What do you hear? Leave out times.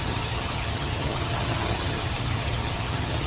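Beef sirloin steak sizzling steadily in a hot pan, over a steady low hum.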